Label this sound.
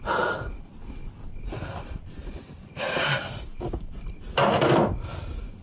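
sobbing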